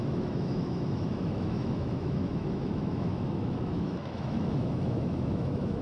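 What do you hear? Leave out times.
Onion grading line running: conveyor belts and their electric gear motors keep up a steady mechanical rumble as onions tumble along the belts and pour off the store elevator onto the heap. The sound shifts abruptly a few times.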